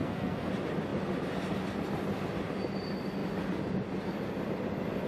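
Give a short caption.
Intermodal freight cars, double-stack container wells and trailers on flatcars, rolling past steadily. The wheels and cars keep up a continuous rumble and clatter on the rails.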